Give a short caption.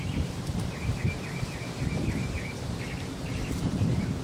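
Outdoor ambience.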